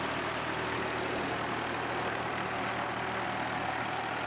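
1943 M5 military generator's four-cylinder, water-cooled Hercules ZXB engine running steadily at its 1200 rpm, turning the Hobart generator head with lamps lit on its output.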